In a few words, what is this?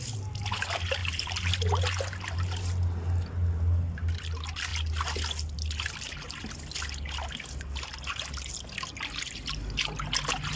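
water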